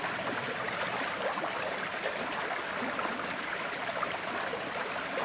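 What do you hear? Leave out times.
Small stream flowing steadily over its bed: a continuous rush of running water.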